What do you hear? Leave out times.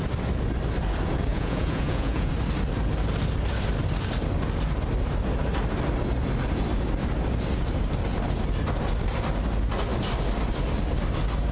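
Freight cars rolling past at close range: a steady low rumble of steel wheels on rail, with frequent sharp clicks and knocks.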